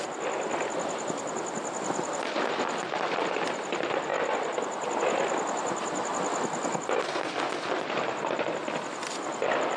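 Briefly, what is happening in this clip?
Aerial firework shells bursting in an irregular series of sharp bangs, several close together at times, over a steady background of noise.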